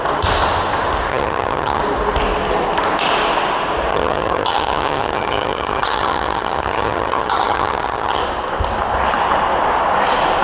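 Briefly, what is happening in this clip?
Table tennis balls clicking off the table and off rubber bats in a steady run of quick, sharp clicks. The balls are fed by a table tennis ball robot.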